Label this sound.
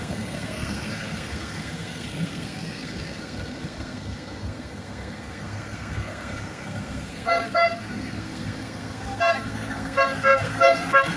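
tractor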